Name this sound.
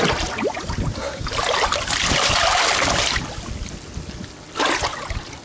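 water splashing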